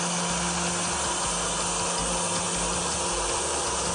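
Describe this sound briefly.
Band sawmill running steadily and loudly: the saw head's motor and band blade give a constant mechanical hum.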